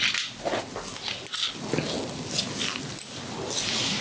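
Close-miked handling of ear-cleaning tools in a plastic tray: irregular soft rustles and light clicks, several a second.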